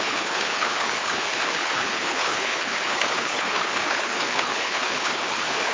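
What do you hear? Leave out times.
Steady rain falling: an even, unbroken hiss.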